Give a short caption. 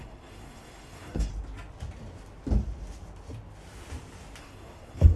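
A large cardboard shipping box being handled and opened: scattered knocks, scrapes and rustling of cardboard.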